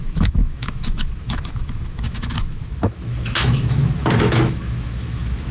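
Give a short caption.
Hand tools and small metal parts being handled during engine disassembly: a scattered run of sharp clicks and light knocks.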